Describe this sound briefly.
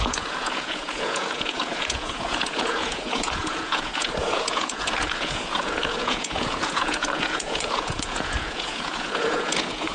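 A bicycle being ridden over rough ground: irregular clicks and rattles over a steady rushing noise.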